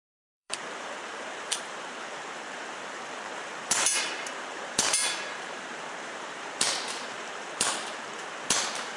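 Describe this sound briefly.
Taurus TX22 .22 LR pistol fired through a fuel-filter suppressor with standard, non-subsonic ammunition.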